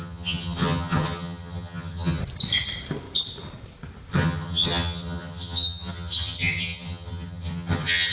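Basketball bouncing at irregular intervals on a wooden gym floor, with sneakers squeaking in short high chirps as players cut and stop, all echoing in a large hall.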